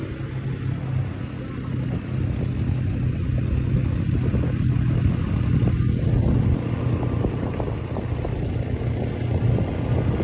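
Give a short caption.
Motorcycle engine running steadily under way, with a constant rush of wind and road noise.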